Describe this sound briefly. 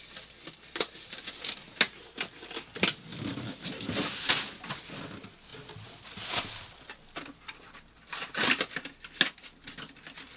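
Handling noises: scattered, irregular clicks, knocks and rustles of hands working with gloves, packaging and parts around a generator.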